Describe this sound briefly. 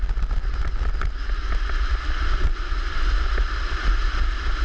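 Luge sled running down a bare concrete track, its runners rumbling on the concrete under heavy wind buffeting on the helmet camera.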